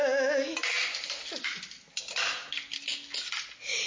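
Ice cubes clattering as they are popped out of a plastic ice-cube tray and dropped into a tall plastic jug: a run of sharp, uneven clicks and knocks. A woman's sung note with vibrato fills the first second.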